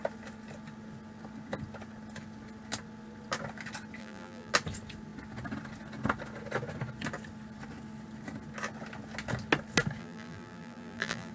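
Scattered light knocks, taps and clicks of hand work on a cut section of drywall at the wall, over a steady low hum.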